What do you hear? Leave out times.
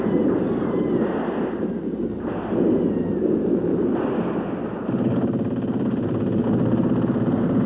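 Continuous battle noise of artillery explosions and gunfire, dense and unbroken, with a few falling whistles.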